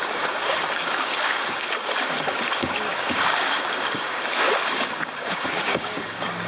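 River water rushing and splashing past a kayak's hull as it runs through a shallow rapid, a steady hiss with short splashes now and then.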